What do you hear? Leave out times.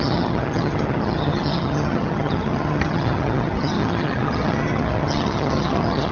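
Small birds chirping over a steady city background hum.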